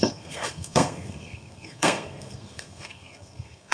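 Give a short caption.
An axe chopping firewood on a wooden chopping block.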